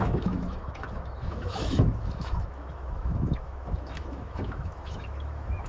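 Irregular knocks, clicks and thuds of gear being handled in a small boat, over a steady low rumble of wind on the microphone.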